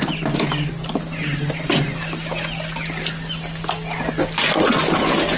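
Chickens clucking in short, scattered calls, with a louder burst about four and a half seconds in.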